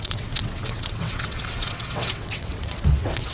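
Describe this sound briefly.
Chihuahua faintly crunching and chewing a raw napa cabbage leaf: scattered soft crunches and tearing sounds, with a few louder crunches.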